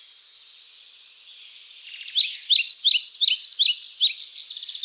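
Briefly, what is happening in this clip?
Songbird singing: short phrases of rapid, high repeated notes alternating with buzzier trills.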